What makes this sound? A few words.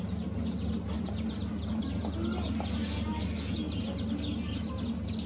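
chick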